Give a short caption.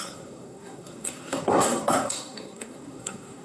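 Metal cutlery clinking against a bowl.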